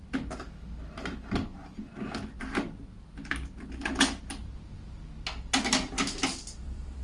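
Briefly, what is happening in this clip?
Cassette being loaded into the deck 1 door of a Technics RS-TR333 double cassette deck: a string of light plastic clicks and clacks as the tape is seated and the cassette door is pushed shut.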